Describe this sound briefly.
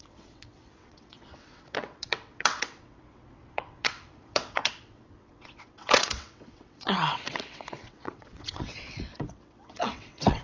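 Drinking from a thin plastic water bottle: a run of sharp clicks and crackles from the bottle and its cap, with swallowing and mouth sounds in between.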